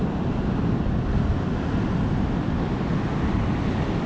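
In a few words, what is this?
ocean waves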